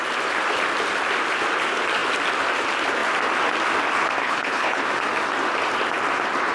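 Audience applauding steadily, with a run of louder, sharper single claps, about three a second, from one nearby pair of hands about halfway through.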